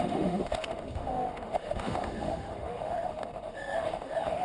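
A Traxxas E-Revo Brushless RC truck driving over grass, heard through a GoPro mounted on the truck itself. The running noise is steady and muffled, with a few brief whines from the electric drive in the middle.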